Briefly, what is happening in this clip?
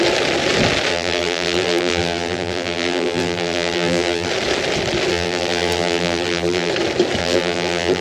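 Rain falling on an umbrella overhead: a steady hiss dotted with many small drop ticks.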